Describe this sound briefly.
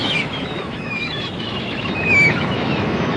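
Birds calling in short chirps over a steady rushing noise of water, a sea ambience that fades in.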